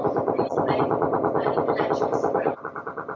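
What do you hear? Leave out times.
Construction drilling in the building: a rapid, steady hammering.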